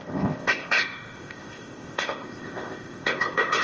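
Kitchenware being handled on a counter and stove: a few separate clinks and knocks of glass and metal, some ringing briefly, with a quick cluster of them near the end.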